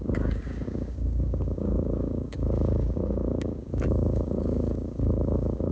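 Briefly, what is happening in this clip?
Kitten purring steadily.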